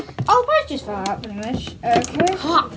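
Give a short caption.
Kids talking over the handling noise of packaging, with knocks and rustles of cardboard and plastic as a toy RC boat is pried out of its box.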